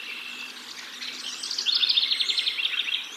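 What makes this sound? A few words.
songbird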